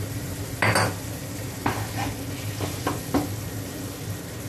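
Wooden spoon stirring and knocking against a frying pan of tomato, pepper and eggplant sauce, several light clacks, with a gentle sizzle from olive oil just added. A sharp, louder knock about half a second in, and a low steady hum underneath.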